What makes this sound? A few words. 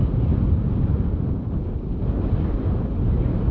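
horse hooves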